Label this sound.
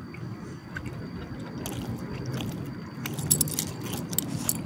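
dog tags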